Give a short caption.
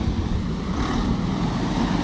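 Schlüter Super 1500 TVL tractor's diesel engine running steadily under load while pulling a plough through the ground.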